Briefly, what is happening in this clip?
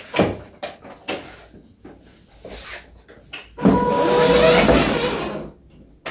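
Electric ride-on toy jeep's motors and gearboxes whirring as it drives, with its plastic wheels rolling on the floor.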